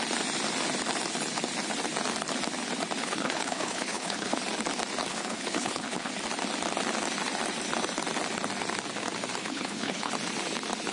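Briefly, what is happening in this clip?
Steady rain falling on calm sea water: an even hiss of countless small drops.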